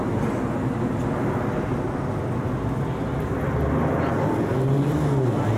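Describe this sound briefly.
City street ambience.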